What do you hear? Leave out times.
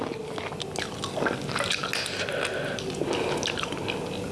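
Close-miked chewing and biting as a person eats chicken curry with her fingers, many short wet mouth clicks following one another unevenly.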